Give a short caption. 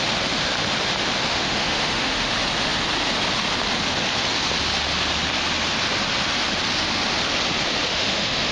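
Flood-swollen river pouring over a low concrete dam, a steady rushing roar of turbulent floodwater over the spillway.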